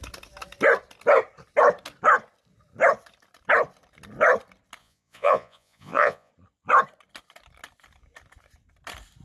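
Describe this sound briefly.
Three-month-old Bernese Mountain Dog puppy barking over and over, short barks in runs of several with brief pauses between runs.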